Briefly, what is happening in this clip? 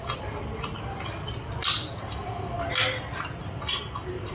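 A person chewing food with mouth closed, giving about seven short wet smacking clicks at uneven intervals over a steady faint high-pitched hiss.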